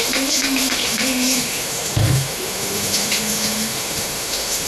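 Wet, gel-coated hair being worked and squeezed between fingers close to the microphone: irregular soft crackles and squelches, with one dull bump a little past two seconds.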